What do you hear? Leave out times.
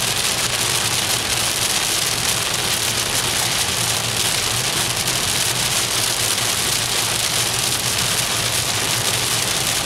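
Heavy rain pelting the windshield and roof of a moving car, heard from inside the cabin as a steady hiss, with the car's low steady road noise underneath.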